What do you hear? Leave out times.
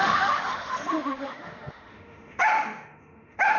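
Mini Pomeranian puppy barking: about seven short, sharp barks, spaced out.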